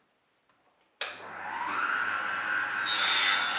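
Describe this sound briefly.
Small benchtop table saw switched on, its motor whining up to speed.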